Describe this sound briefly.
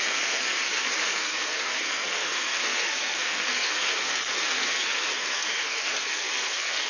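Battery-powered Trackmaster Gordon toy engine running on plastic track with a long train of coaches: a steady motor whir and wheel rattle.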